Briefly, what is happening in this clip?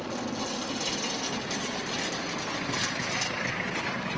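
An SUV driving up a dirt road toward the listener and passing close.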